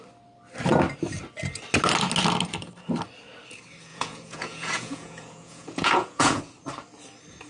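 Small hard makeup products clattering and knocking as they are handled and set down. There is a knock about half a second in, a busy run of clicks a little after two seconds, and two sharp knocks about five and a half seconds in.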